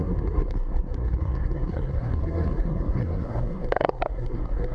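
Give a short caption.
Off-road vehicle engine running under load, its note repeatedly rising and falling as the throttle is opened and eased, over a steady low rumble.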